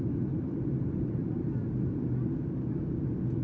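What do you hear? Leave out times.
Steady, low drone inside the cabin of a Boeing 737-800 during descent: the CFM56 engines and the airflow past the fuselage.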